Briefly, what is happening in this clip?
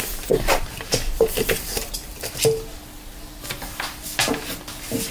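Risen yeast dough handled in a stainless steel bowl and tipped out onto a wooden table. The bowl knocks and rings briefly several times.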